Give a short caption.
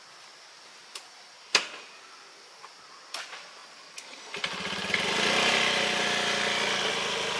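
A few light clicks and knocks, one of them sharper.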